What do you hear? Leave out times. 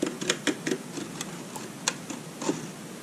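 Hobby knife blade scoring a thin ramp panel: a scatter of light, irregular ticks and scrapes.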